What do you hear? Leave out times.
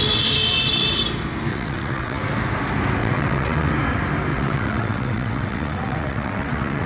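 Steady background noise like road traffic, heaviest in the low end.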